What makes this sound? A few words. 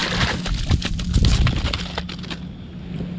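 water splash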